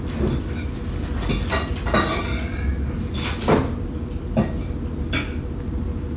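A cat eating dry kibble off a tiled floor: irregular crisp crunches and clicks of the hard pellets, the loudest a little after three and a half seconds in.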